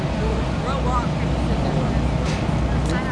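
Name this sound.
go-kart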